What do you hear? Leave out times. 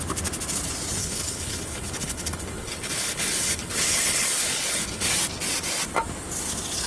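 Hand work on a rusty car gearbox: rubbing and scraping.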